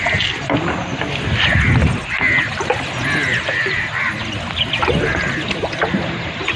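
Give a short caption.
Scattered sharp clicks and knocks from hands working a small caught fish off a hook and handling the fishing line.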